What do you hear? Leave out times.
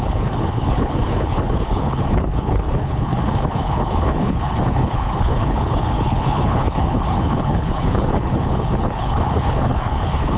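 Wind rushing over the microphone of a camera on a road bike riding at about 26 mph: a steady, loud low rumble.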